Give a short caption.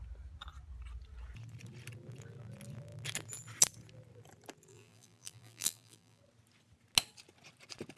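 Hand tools clinking, tapping and scraping on the rusted top mount of a Mercedes GL350 front air strut, a series of sharp metal clicks and knocks with short pauses between them, as the seized retaining ring and cap are worked loose.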